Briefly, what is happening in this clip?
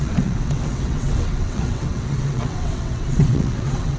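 A steady low mechanical hum runs throughout.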